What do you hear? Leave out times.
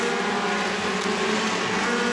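Several dirt-track race car engines running hard around the oval in a heat race, their pitches rising and falling as they go into and out of the turns.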